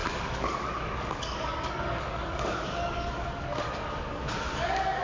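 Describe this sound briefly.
Paddles striking a hard plastic pickleball in a doubles rally.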